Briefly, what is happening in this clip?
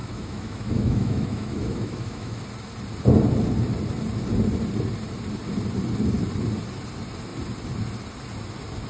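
A thunderstorm: heavy rain with repeated deep rolls of thunder.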